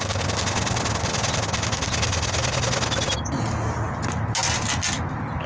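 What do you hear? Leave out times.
Hand saw cutting through a wooden stick in quick, even back-and-forth strokes.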